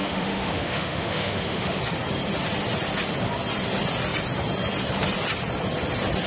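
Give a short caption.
Steady noise of an automatic packing line running: a bucket-elevator conveyor feeding a rotary pouch packing and sealing machine.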